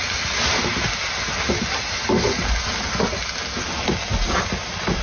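Noodles sizzling as they are stir-fried in a two-handled metal pan, with a utensil scraping and knocking against the pan about once a second.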